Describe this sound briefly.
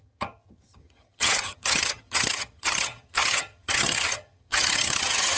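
DeWalt cordless impact wrench hammering on a nut welded to a rusted scissor jack's seized threaded rod, trying to break it loose.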